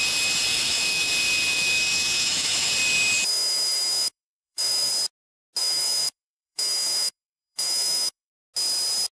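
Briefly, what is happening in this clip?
Small Katsu quarter-inch trim router running at a high, steady whine as its 2.5 mm bit routes a bow-tie recess in wood. The pitch dips slightly now and then.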